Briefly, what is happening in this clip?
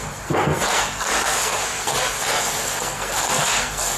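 Plastic shopping bags rustling and crinkling as they are handled and emptied, with occasional knocks of grocery items set down on a table.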